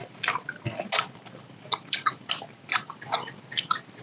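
Eating sounds: chewing and lip smacks with light clicks of spoons against plates, a dozen or so short sounds scattered with little between them, the sharpest a little after a second in.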